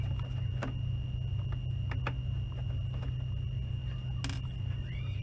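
Steady low hum with a faint high whine under it, and a few light clicks and taps of hands handling a CRT TV's plastic cabinet, the sharpest click about four and a half seconds in.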